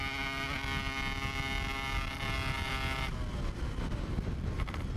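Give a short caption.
Yamaha RX-King two-stroke single, fitted with a modified stock-style exhaust, running on the road, its note climbing slowly in pitch as the bike gathers speed.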